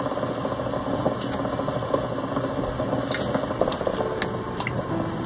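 Water with black beans coming to a boil in an electric pressure cooker's steel inner pot on the sauté setting, bubbling steadily, with a few light clicks near the middle.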